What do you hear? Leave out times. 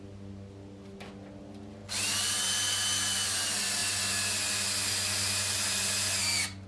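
Cordless drill driving a deck screw into a wooden 2x4 upright.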